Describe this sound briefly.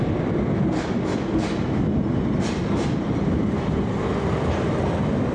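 Russell snowplow train hauled by a DE15 diesel locomotive passing along the platform: the diesel engine hums steadily while the wheels clack over rail joints and points in irregular sharp clicks.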